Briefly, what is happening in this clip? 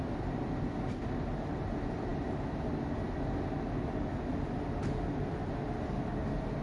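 Bakery machinery running: a steady, unbroken hum and rush with a few constant tones in it.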